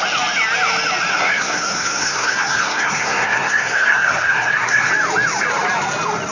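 Siren in a fast up-and-down yelp, about four sweeps a second, over a steady hiss.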